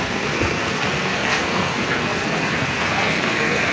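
Landslide rockfall, rocks and debris pouring down a mountainside: a steady, dense rushing rumble that keeps on without a break.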